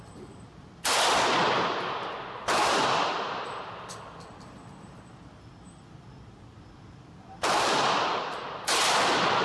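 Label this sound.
shotgun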